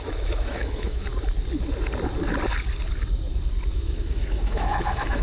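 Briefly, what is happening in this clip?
Monkeys splashing and thrashing in a muddy pond, the water churning and slapping.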